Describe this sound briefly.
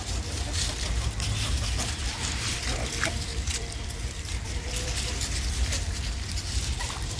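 Flock of chickens clucking quietly, with a few long, held calls, amid light clicks and rustling.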